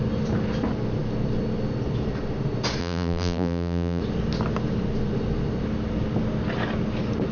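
A plastic spatula stirring and scraping thick chili pepper sauce in a large plastic tub. It makes a few light knocks and a short scrape over a steady low machine hum.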